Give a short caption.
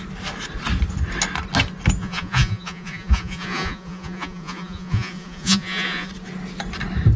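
Black plastic shroud being worked by hand into place over the flywheel of a chainsaw powerhead, making irregular small plastic clicks, taps and scrapes.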